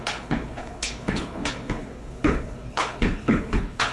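A stomp routine: group stomps and hand claps striking in a quick, uneven rhythm, three or four sharp hits a second, with a brief pause about two seconds in.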